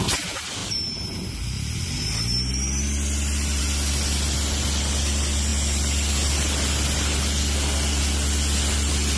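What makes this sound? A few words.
diesel engine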